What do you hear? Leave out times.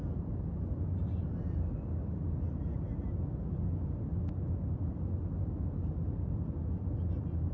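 Steady low rumble of airliner cabin noise in flight, even in level throughout, with faint voices in the background.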